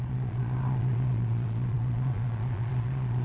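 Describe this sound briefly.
A WDP-4 series diesel locomotive approaching.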